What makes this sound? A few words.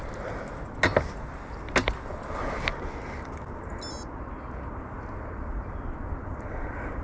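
ambience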